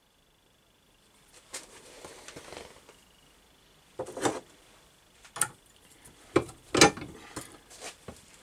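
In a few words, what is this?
MIG welder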